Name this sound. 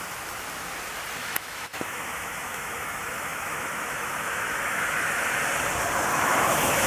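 rain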